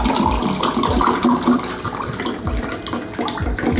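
Nitro cold brew coffee poured hard from two upended glass bottles into tall glasses, splashing and gurgling as the glasses fill. The hard pour releases the nitrogen so the coffee builds a foamy head.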